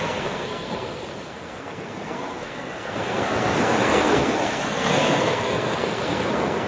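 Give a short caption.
Small Gulf of Mexico waves breaking and washing up a sand beach.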